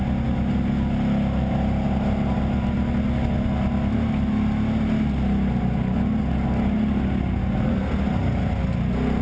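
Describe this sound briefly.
ATV engine running steadily as the quad is ridden along a dirt trail, heard close from the handlebars.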